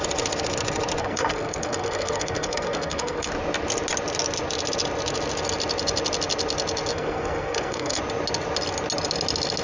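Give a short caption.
Socket ratchet clicking in quick runs with some metallic taps, faint, as bolts are tightened on a steel crossbar.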